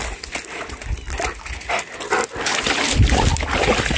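A dog wading through shallow water, splashing and nosing at the surface, with a louder splash about three seconds in.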